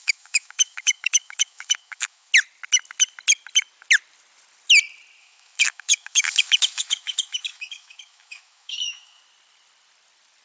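Osprey calling a long series of sharp, downward-slurred whistles, about three a second, with one loud note in the middle and a faster run after it before the calls trail off, typical of ospreys in a territorial dispute at the nest.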